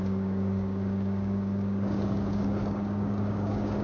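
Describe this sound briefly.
Vehicle engine and road noise while driving uphill.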